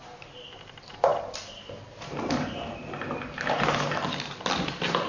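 A hard plastic toy truck knocking and clattering as a baby monkey handles it, with one sharp knock about a second in, then a run of irregular rattles and rustles.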